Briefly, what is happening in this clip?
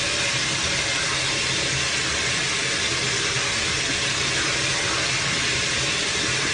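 Water running steadily in a bathroom, an even rushing hiss with no change in level.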